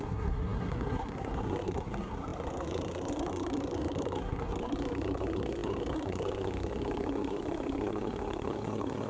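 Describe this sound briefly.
Go-kart's small single-cylinder engine under load, close up, its pitch climbing slowly on each straight and dropping back when the throttle eases for the corners, several times over, with rough wind and rattle noise throughout.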